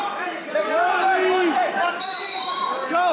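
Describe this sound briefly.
Spectators and coaches shouting encouragement to wrestlers in a reverberant gym, many overlapping yells rising and falling in pitch.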